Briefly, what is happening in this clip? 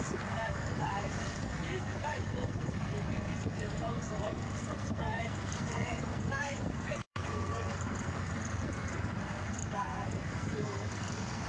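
Auto-rickshaw under way, its small engine and road noise running steadily.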